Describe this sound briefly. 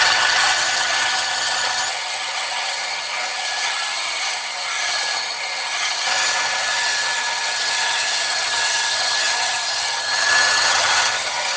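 Bench grinder running with a steel chef-knife blade held against its wheel, grinding the edge: a steady rasping hiss over the motor's hum, swelling and easing slightly as the blade is pressed and moved.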